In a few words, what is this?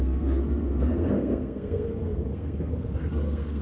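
car engine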